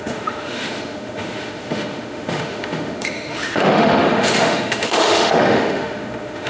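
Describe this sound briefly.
Dumbbells and other gym equipment being picked up and set down on a hardwood gym floor.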